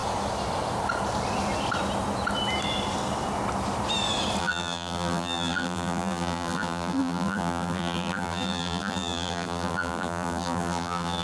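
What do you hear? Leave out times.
Wild hen turkey clucking, with short sharp notes scattered irregularly and several coming in quick runs, over songbirds singing in the woods.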